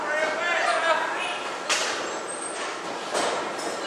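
Shouting voices, then two sharp smacks from wrestlers in the ring, about two and three and a half seconds in.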